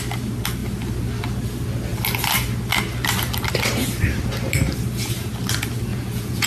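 A plastic 3x3 speed cube being turned by hand: faint, irregular clicks and clacks of its layers turning.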